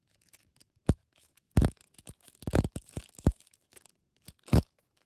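Plastic wrapper layer of an L.O.L. Surprise ball being peeled and torn open by hand: a series of sharp crackles and snaps, about five louder ones, with crinkling in between. The layer is hard to get open.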